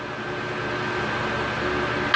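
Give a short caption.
Pomeranian puppy barking in high-pitched yaps, each trailing off downward in pitch.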